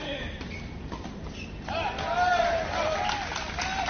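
A tennis ball struck once: a single sharp crack at the very start. A person's voice follows from about two seconds in.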